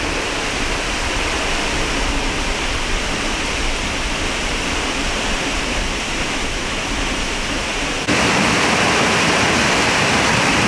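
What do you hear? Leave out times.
Steinsdalsfossen waterfall crashing down, a loud steady rush of falling water heard close up from the path behind the water curtain.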